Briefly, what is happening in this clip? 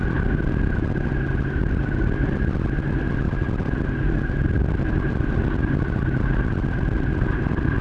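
Steady rumble of a vehicle riding down a wet gravel mountain road, with a steady high-pitched whine running under it throughout.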